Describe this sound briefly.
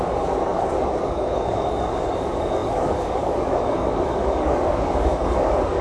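Electric commuter train running, heard from inside the car: a steady rumble of wheels and track.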